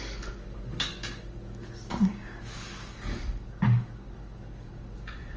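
A few soft knocks and clatters of kitchen items being handled, with brief rustling and a faint steady hum underneath.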